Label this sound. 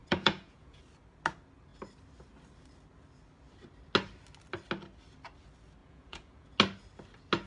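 rolling pin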